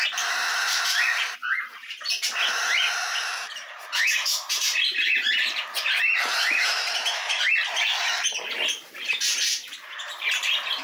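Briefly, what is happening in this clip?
Cockatiels calling almost without pause: raspy, drawn-out squawks mixed with many short chirps.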